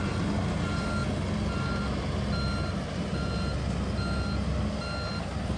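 Steady running of the excavator's Mitsubishi D04EG four-cylinder diesel, with a backup alarm beeping about once every second over it.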